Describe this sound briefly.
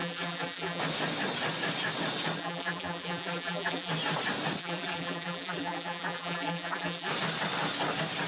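Pannier tank steam locomotive No. 9681 working a train: a rapid, even run of exhaust beats over a steady hiss of steam, heard close up from the carriage behind it.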